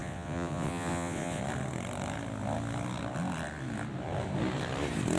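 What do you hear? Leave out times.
Several motocross bikes' engines revving hard as they race past, overlapping, the pitch rising and falling again and again with throttle and gear changes.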